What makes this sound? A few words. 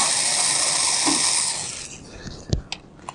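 power screwdriver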